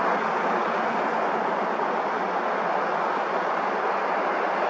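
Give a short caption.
Motor vehicles on a tarmac road.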